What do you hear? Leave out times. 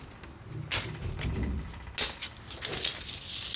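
Sharp clicks and taps from handling a phone fitted with a screen protector in a plastic alignment frame.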